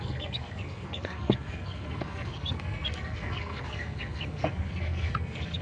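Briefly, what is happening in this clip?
A group of domestic ducklings peeping constantly: many short, high chirps overlapping one another.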